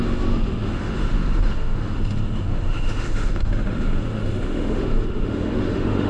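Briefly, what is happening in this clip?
Dirt bike engine ridden hard, heard close up: its pitch rises and falls again and again as the throttle opens and closes and the gears change, with wind rumbling on the microphone.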